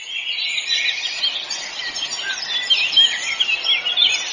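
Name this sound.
bird flock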